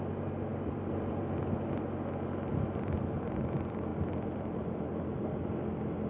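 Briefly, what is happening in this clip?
Small automatic motor scooter's engine running steadily while riding along.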